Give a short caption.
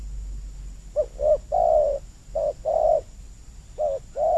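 Spotted doves cooing over and over: short, hoarse, arched coos in quick groups of two to four notes, one phrase after another.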